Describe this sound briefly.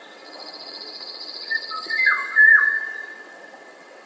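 Songbirds singing in a morning birdsong recording.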